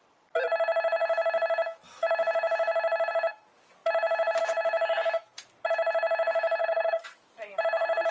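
Mobile phone ringing: a trilling telephone-style ring that starts about half a second in and repeats five times, each ring about a second and a half long with short pauses between.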